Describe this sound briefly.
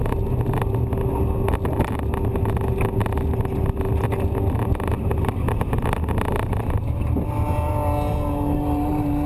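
Drift car's engine running loud with tyre and wind noise on a door-mounted camera.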